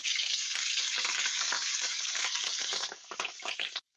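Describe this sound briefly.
Sliced Brussels sprouts hitting smoking-hot bacon fat in a stainless steel sauté pan, sizzling hard at once.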